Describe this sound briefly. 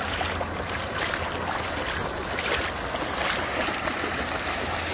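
Dogs running and splashing through shallow seawater, over a steady wash of wind and surf.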